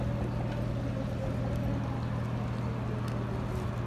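Boat engine running steadily at low revs, a constant low hum.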